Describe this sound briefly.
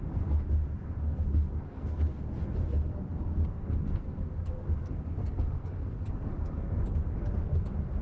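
Road and tyre noise inside the cabin of a Jaguar I-PACE electric car driving at speed: a steady low rumble.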